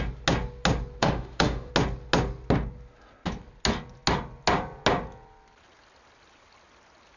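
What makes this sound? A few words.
hatchet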